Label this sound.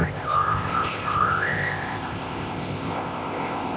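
vehicle engine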